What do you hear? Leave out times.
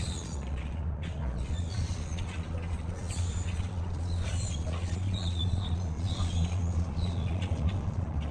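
Birds chirping in short, scattered calls over a steady low machine hum.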